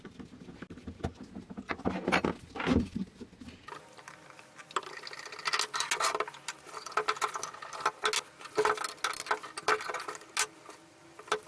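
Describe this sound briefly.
Rusty steel parts of a manual rack-and-pinion arbor press being unbolted and handled: scattered metallic clinks and knocks.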